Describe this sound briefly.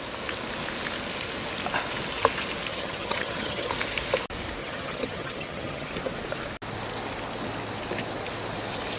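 Pig intestines frying in a metal pot over a wood fire with a steady sizzle, and a spatula now and then clicking and scraping against the pot.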